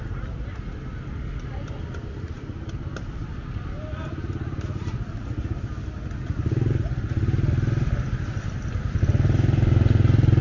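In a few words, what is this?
motorbike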